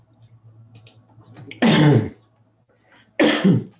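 A person coughing twice, about a second and a half apart.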